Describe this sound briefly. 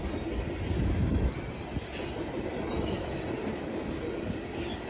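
Freight cars rolling past close by.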